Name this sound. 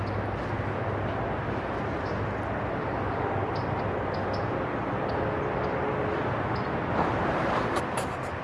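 outdoor ambience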